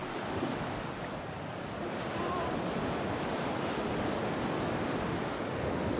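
Ocean surf washing up the beach in a steady rushing noise, with wind buffeting the microphone.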